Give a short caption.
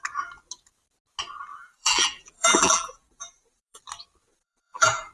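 Metal spoon and fork clinking and scraping on a plate, along with chewing: a handful of short, separate clinks and crunches.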